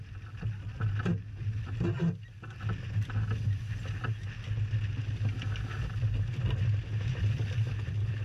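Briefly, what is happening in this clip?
Sailboat under sail in strong wind: wind buffets the microphone with a steady low rumble, and water rushes and splashes along the hull.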